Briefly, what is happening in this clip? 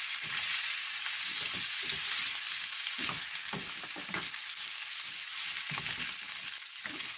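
Broccoli, carrot and onion sizzling in a hot wok, with a spatula scraping and knocking against the pan at irregular moments as the vegetables are stir-fried.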